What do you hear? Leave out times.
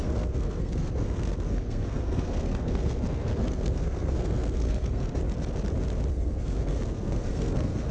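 Wind rushing over the microphone of a camera on a moving 2018 Honda Africa Twin DCT, a steady low rush at road speed.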